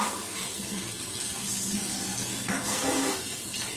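Pot of ginger and chicken-stock water simmering with chicken thighs in it, a steady bubbling wash as the chicken parboils. A sharp knock comes right at the start and another a little under three seconds in.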